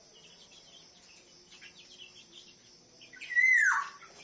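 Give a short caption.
Black-naped oriole (kepodang) calling.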